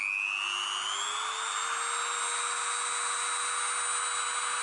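BDCAT 180 W Dremel-type rotary tool running free, switched up to its third speed setting. Its motor whine rises in pitch over the first second and a half, then holds steady.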